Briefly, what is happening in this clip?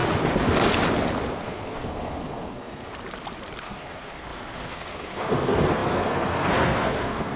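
Sea waves breaking on a beach.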